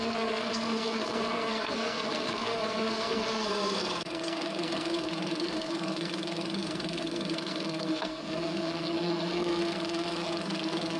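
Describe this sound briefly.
A steady, loud mechanical hum or buzz with a clear pitch, like a small motor running.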